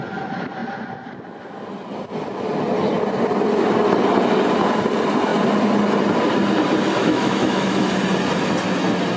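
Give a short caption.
Trams running on street track.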